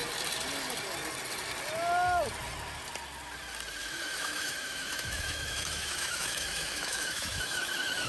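Electric drivetrain of a radio-controlled truck whining steadily under load as it drags a weighted pull sled on a chain across dirt. A short rising-and-falling tone, the loudest moment, comes about two seconds in.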